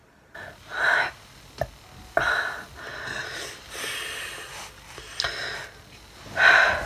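A person breathing close to the microphone: several audible breaths and sighs, the loudest about half a second in and near the end, with a single small click about one and a half seconds in.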